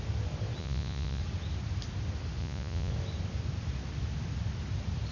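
Open-air ambience: a steady high-pitched insect trill over a low rumble of wind on the microphone, with a few faint short chirps.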